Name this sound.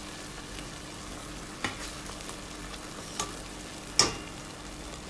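cooking pot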